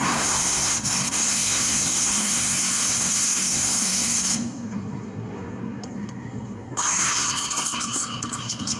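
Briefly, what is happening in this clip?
Espresso machine steam wand.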